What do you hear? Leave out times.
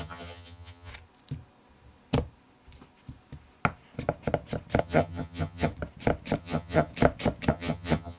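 Chef's knife slicing a peeled onion on a cutting board: a few single knocks.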